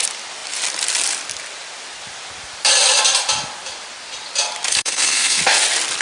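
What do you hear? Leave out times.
Irregular rustling and crinkling handling noise as a folding stainless-steel fire stand is set up and loaded with pine cones and kindling.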